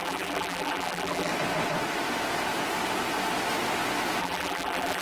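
Chopped shallots, garlic, chilies and tomato frying in oil in a pan, with a steady sizzle, and a few light clicks of the spatula against the pan about one and a half seconds in.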